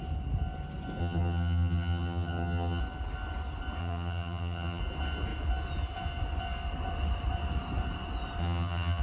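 Kōnan Railway 7000-series stainless electric railcar standing at the platform, its onboard equipment giving a steady hum of a few even tones over a low rumble. The tones stop just before the end.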